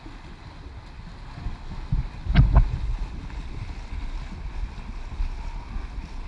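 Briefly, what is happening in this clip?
Water splashing and churning from swimmers' backstroke arm strokes and kicks in a pool, a steady wash of water noise.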